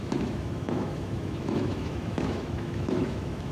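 Footsteps on a hard floor at an even walking pace, a sharp click about every 0.7 s, over a low steady hum.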